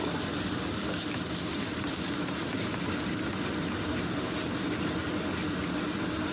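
Diced ham, Chinese sausage and carrot sizzling in a hot frying pan while being stir-fried, with a few light clicks of wooden chopsticks against the pan.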